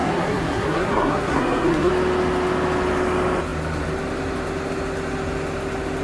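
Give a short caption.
Marine travel lift's engine running steadily, a constant drone with a steady hum in it.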